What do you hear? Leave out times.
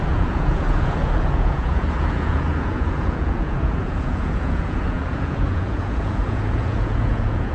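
City road traffic: cars running by in a steady low hum.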